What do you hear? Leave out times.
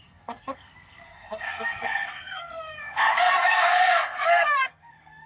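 Gamefowl roosters crowing and clucking.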